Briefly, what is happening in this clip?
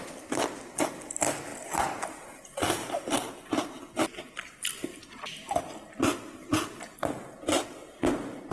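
Close-miked crunching and chewing of chocolate-coated biscuit sticks: a dense, irregular string of crisp bites and snaps with mouth sounds.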